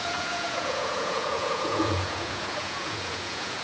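A steady rushing noise, like running water, with faint background voices.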